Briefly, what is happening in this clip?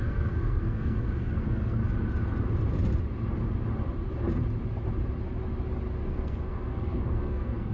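Steady road and engine noise of a car driving on the highway, heard from inside the cabin: a low, even rumble that holds throughout.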